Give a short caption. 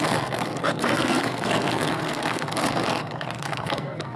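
Thin plastic bag crinkling and rustling as hands pull it open.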